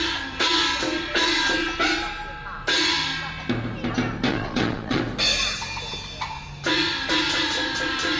義勇廟, Xinpu Township - In the square of the temple
In the square of the temple, Hakka Opera, Binaural recordings, Sony PCM D100+ Soundman OKM II